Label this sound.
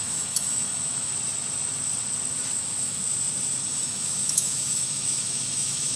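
insects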